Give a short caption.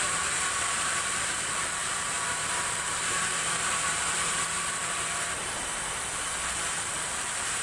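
Sawmill band saw running steadily with a constant high whine.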